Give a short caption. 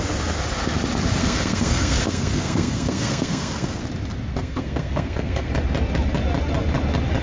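Fireworks and firecrackers going off.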